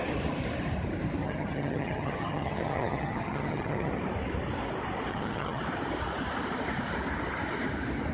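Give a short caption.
Heavy post-storm surf breaking and washing up a sandy beach: a steady, unbroken rush of water noise, with wind buffeting the microphone.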